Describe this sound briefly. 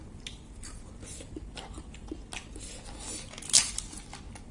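Crisp papad and lettuce being eaten by hand: crunching and chewing with many sharp crackles.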